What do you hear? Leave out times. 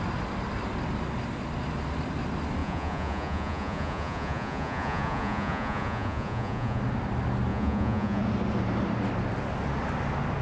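Ford 6.7-litre Power Stroke V8 turbo-diesel idling steadily, heard close and bright with the hood open.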